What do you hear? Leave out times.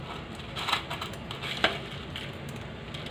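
Dry Maggi instant noodles being crumbled finely by hand on a plate.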